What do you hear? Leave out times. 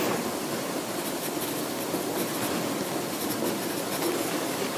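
Handwriting on paper: the writing tip scratches in short, irregular strokes.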